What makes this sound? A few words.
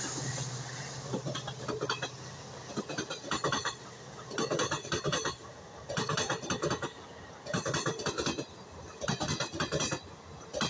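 train wheels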